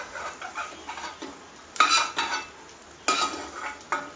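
Steel ladle scraping and clinking in a metal kadhai as fried potato pieces are scooped out of hot oil, the oil still sizzling faintly with the gas off. Several sharp scrapes, the loudest about two seconds and three seconds in.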